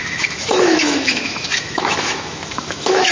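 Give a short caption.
Tennis rally.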